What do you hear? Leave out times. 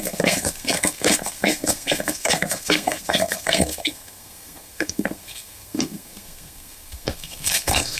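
A small flat screwdriver scraping and crunching against rusted, corrosion-crusted slotted screws on a corroded iron mount as they are worked loose.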